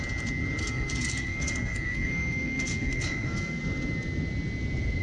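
Steady low outdoor rumble, like wind on the microphone, with a faint steady high whine throughout and scattered light clicks.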